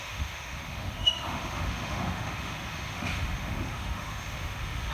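Wind buffeting the microphone: a low, uneven rumble. A brief high chirp comes near the end.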